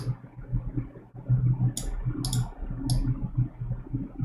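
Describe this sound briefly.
Computer mouse clicking irregularly, single clicks and quick pairs, while mesh vertices are selected and dragged. A steady low hum runs underneath.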